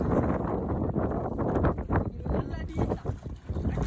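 Wind buffeting the microphone on a small boat at sea, with people's voices over it.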